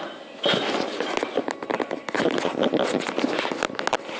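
Dense crackling and rustling with sharp clicks for about three and a half seconds, then stopping: handling noise from the recording device being moved, rubbing against its microphone.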